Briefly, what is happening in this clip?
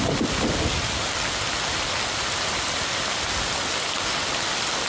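Steady rain falling, an even hiss.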